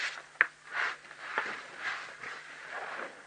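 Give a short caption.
Two African elephants sparring: irregular scuffing and crackling as they shove and shift on dry ground.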